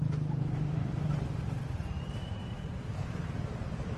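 Motorbike engine running with a steady low hum over road traffic noise, its engine note fading somewhat about one and a half seconds in. A brief thin high tone sounds around the middle.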